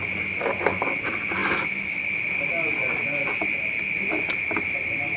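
Crickets chirping: a steady high trill with a faster pulsing chirp over it, about five pulses a second. A few faint clicks come from wires being handled.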